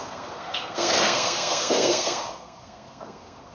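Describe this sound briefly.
Wheeled stainless steel racks loaded with bagged zongzi rolling on their castors towards a retort sterilizer.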